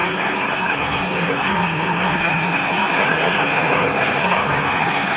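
Komatsu bulldozer's diesel engine running at a steady, even pitch.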